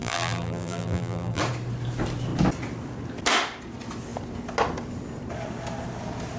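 Half a dozen sharp knocks and clicks spread about a second apart, the loudest about three and a half seconds in: a disc and its case being handled and loaded into a DVD player.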